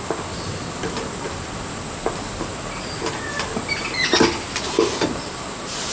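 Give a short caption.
A steady high-pitched chorus of insects.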